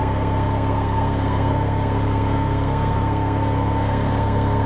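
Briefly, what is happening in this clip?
Outboard motor running steadily, pushing an inflatable boat along.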